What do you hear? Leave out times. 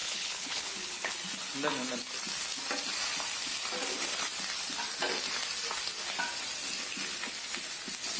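Fish pieces sizzling steadily in oil on a flat griddle (tawa), with a steel spatula scraping and tapping on the griddle at irregular moments as the pieces are moved and turned.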